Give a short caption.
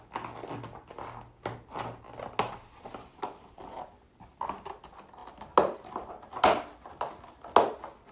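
Hard plastic handling: a green plastic strip being slid and pressed along the groove of a white plastic feeding trough, with scattered clicks and scraping. Several sharp plastic knocks stand out.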